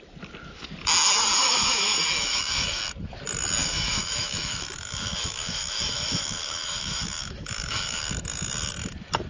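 Large conventional fishing reel's drag buzzing as line is pulled off by a hooked fish making a run. It starts about a second in, breaks briefly twice and stops near the end, with wind rumbling on the microphone underneath.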